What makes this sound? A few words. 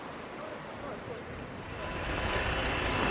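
traffic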